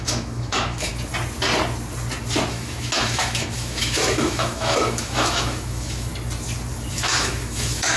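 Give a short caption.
A string of irregular sharp knocks and clacks of hard objects.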